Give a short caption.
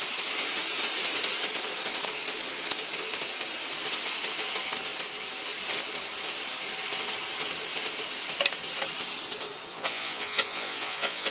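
T-bone steak sizzling on a cast-iron grill pan, with metal tongs clicking against the pan as the steak is turned.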